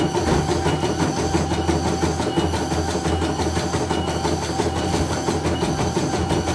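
CNY E900 computerized embroidery machine stitching a design: a rapid, even clatter of the needle going in and out over the steady hum of its motor as the embroidery arm moves the hoop.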